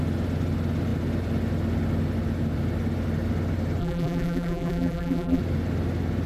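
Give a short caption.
Helicopter cabin noise in flight: a steady, unchanging drone of engine and rotor with a strong low hum.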